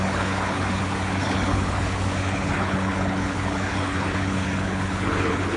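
Gantry CNC plasma cutting machine running: a steady electrical hum under a constant broad hiss.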